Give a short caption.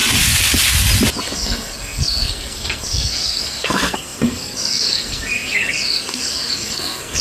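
Greens and meat stir-frying in a black wok, sizzling hard as a wooden spoon turns them.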